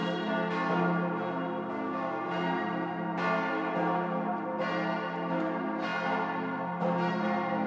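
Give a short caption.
Peal of the four bronze church bells cast by Rüetschi of Aarau in 1904, tuned F, A, c, f as an F-major chord, the largest about 8,100 kg. Their strokes overlap in dense, continuous ringing with a deep hum underneath.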